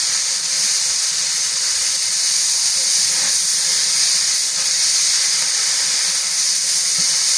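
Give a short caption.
Gas cutting torch hissing steadily as its flame pierces holes through sheet steel.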